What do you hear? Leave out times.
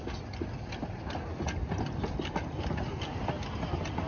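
Narrow-gauge train running past.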